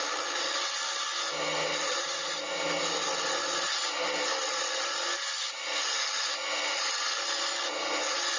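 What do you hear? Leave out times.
Wood lathe running with a steady hum while a hand-held turning tool cuts the spinning merbau workpiece.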